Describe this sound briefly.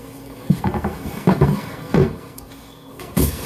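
A series of knocks and clunks as a large round serving platter is set down on a countertop and shifted into place, over a faint steady hum.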